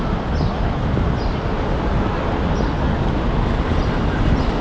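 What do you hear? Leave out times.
Outdoor city street ambience: a steady low rumble.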